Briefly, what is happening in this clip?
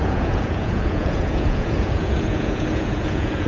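Wind rumbling on the microphone with tyre and road noise from a bicycle ride, steady throughout.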